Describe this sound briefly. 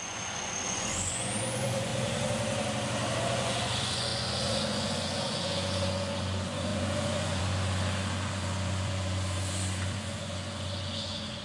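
Fire engine's diesel engine pulling away and running under load.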